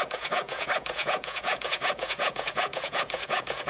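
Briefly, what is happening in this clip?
Hand saw cutting through a Douglas fir board: a long run of quick, even push-and-pull strokes.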